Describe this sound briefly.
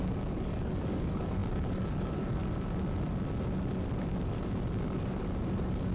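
Twinstar 2's twin electric motors and propellers whining in cruise, heard from on board the plane under a loud rush of wind and hiss. The two motors' whines sit close together, drifting up and down and crossing, with a steady high whistle above them.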